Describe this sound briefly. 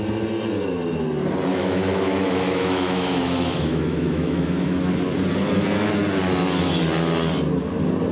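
Speedway motorcycles' 500cc single-cylinder methanol engines revving and running hard as they race.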